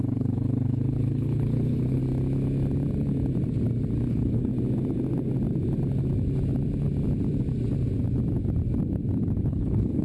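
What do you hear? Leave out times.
Honda Rancher 420AT ATV's single-cylinder four-stroke engine running as the quad is ridden, its note rising and falling with the throttle.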